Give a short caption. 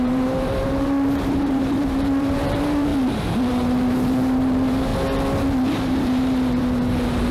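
Suzuki GSX-S750's inline-four engine through a Yoshimura R-11 exhaust, heard from the riding seat.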